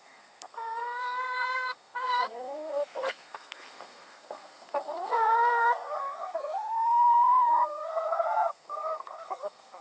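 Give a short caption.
A flock of hens, free-range and re-homed ex-battery birds, clucking and calling close by. Several long, drawn-out calls stand out.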